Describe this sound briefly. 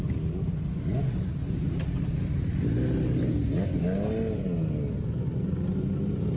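Motorcycle engines running as a group of motorcycles rides slowly together, the rider's own sport bike close to the microphone.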